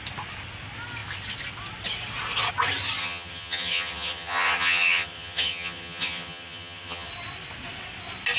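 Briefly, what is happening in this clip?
Metal spatula stirring chunks of yam in a watery masala curry in an aluminium kadai, in short scraping strokes.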